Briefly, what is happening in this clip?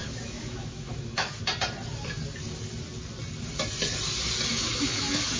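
Stir-frying in a steel wok over a gas burner: steady sizzling.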